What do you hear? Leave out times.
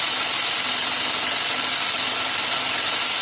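Maktek KF 25L Vario benchtop milling machine running, its motor and spindle turning a single-insert fly cutter with a steady whine.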